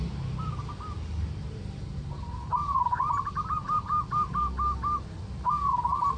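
Male zebra dove (perkutut) giving its 'kerot' call, the call of a bird in breeding condition: quick runs of short repeated cooing notes, about six a second. A faint short phrase comes under half a second in, then two louder runs, the second starting about a second and a half after the first ends.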